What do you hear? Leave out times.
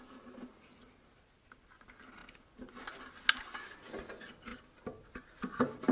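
Handling noises as a glass halogen headlight unit is fitted and seated in a truck's headlight housing: scattered light clicks and rubbing.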